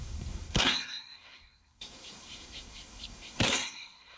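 Two shots from a Cimarron 1860 Army .44-calibre cap-and-ball revolver, about three seconds apart, each followed by a short ringing tone.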